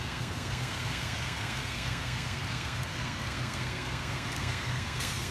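Steady rain hiss, even and unbroken, with a low rumble beneath it and a sharp drop tick near the end.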